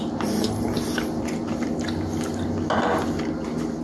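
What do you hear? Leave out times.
Small clicks and taps of food and dishes being handled on a table, over a steady low hum.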